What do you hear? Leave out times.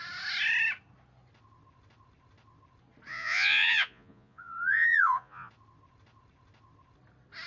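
Kepodang (black-naped oriole) calling.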